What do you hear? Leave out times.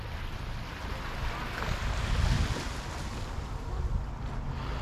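Wind buffeting the microphone, a gusty low rumble, over the soft, steady wash of small waves on the shore.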